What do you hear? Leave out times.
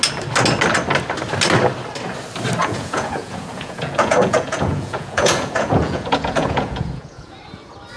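Metal sheep hurdles and the wooden sides of a race knocking and clanking irregularly as ewes push and jostle through, with a sheep bleating now and then.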